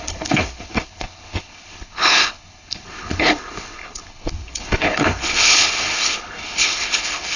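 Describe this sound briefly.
Chainmail being woven by hand: small blackened stainless steel rings handled and closed, giving scattered rustles and metallic clicks and clinks.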